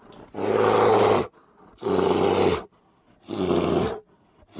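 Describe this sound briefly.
Grizzly bear roaring.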